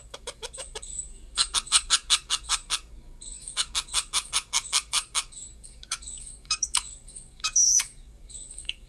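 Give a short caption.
Indian ringneck parakeet calling at close range.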